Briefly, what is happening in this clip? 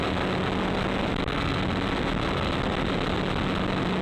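Model airplane's motor and propeller running steadily in flight, heard very loud and close through the onboard camera: a steady high whine that drifts slightly in pitch over a rushing noise.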